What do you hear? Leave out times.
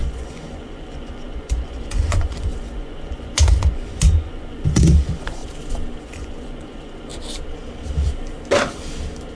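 Gloved hands handling and opening a cardboard trading-card box, giving scattered light clicks, taps and knocks of cardboard.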